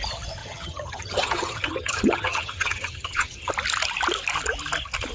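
Pond water splashing and trickling: a busy run of small splashes and plops, loudest about one and a half seconds in, as a floating plastic-bottle fishing trap is jerked about in the water.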